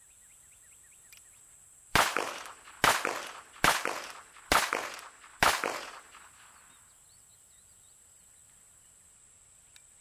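North American Arms Sidewinder .22 rimfire mini-revolver fired five times in quick succession, a little under a second apart, each shot trailing off briefly. A steady high insect drone carries on underneath.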